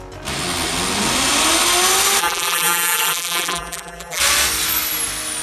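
Corded electric drill boring into a wall, its pitch rising as it runs for about three seconds. It stops, starts again sharply about a second later, then tapers off.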